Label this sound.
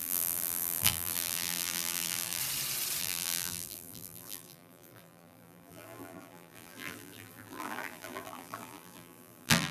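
bath faucet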